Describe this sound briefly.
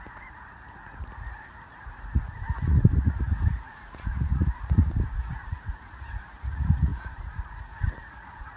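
Large flocks of geese flying high overhead: a continuous chorus of many distant birds honking at once, with no single call standing out.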